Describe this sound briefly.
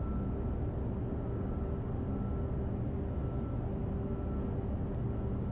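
Steady, loud machinery drone filling a ship's enclosed vehicle deck, a deep rumble with a constant hum over it.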